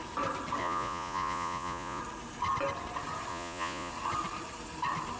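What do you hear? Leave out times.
Food frying in a pan on a gas stove, sizzling steadily, with scattered clicks.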